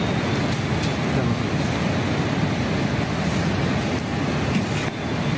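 Loud, steady rushing noise, heaviest in the low range, with a few faint clicks through it.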